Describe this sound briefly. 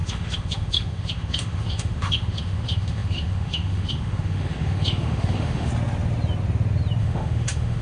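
Birds chirping in quick short notes over a steady low rumble, with a few sharp crackles and clicks as a wood fire is lit in a clay stove.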